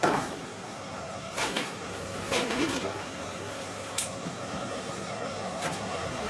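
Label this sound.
hammer on anvil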